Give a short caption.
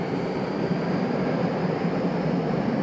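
Namboku Line subway train pulling out of the station. Its traction motors give a rising whine as it accelerates, and the running noise grows steadily louder.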